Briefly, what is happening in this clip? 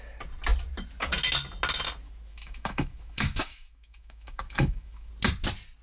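Wooden shiplap ceiling boards scraping and knocking as one is pressed into place.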